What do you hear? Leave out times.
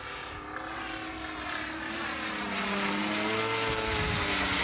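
Radio-control Corvus racer flying a pass with its gas engine and JetCat 80 turbine running together.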